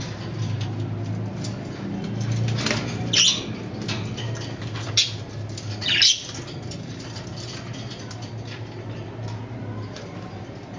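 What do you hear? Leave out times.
Budgerigars fluttering and flapping their wings in a wire cage. Four short, sharp, high sounds stand out over a steady low hum.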